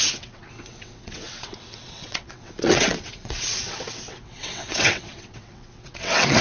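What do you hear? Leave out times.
Shrink-wrapped trading-card hobby boxes and their cardboard case being handled and unpacked: irregular scrapes, rustles of plastic wrap and light knocks, with a few louder bumps scattered through.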